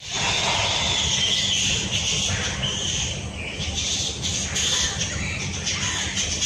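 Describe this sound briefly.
Dense chorus of high chirping and squeaking from birds and other wildlife in tropical mangrove woodland.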